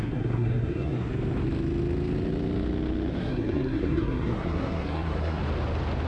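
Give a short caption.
2017 Triumph Bonneville Bobber's 1200 cc parallel-twin engine running through a British Customs Turn Out aftermarket exhaust while riding.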